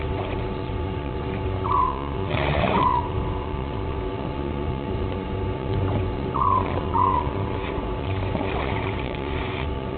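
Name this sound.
animal call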